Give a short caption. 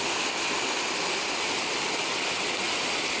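Rocky mountain stream cascading over boulders and a small waterfall: a steady rush of water.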